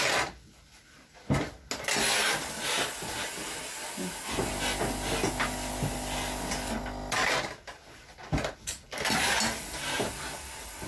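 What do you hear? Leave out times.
Clothes iron being worked over laundry.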